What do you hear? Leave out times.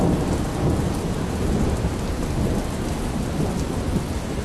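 Thunderstorm: steady rain with thunder.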